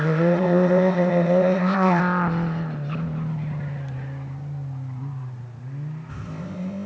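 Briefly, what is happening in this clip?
Classic Lada saloon rally car's engine revving hard, its note rising and falling again and again as the car is driven through tight turns, with tyres squealing as it slides.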